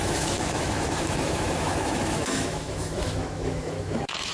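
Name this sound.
noodle packet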